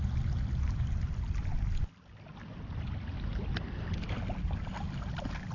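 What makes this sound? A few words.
water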